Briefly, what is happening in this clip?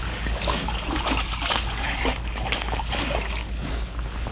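Hooked crappie splashing at the water's surface as it is reeled in beside the boat.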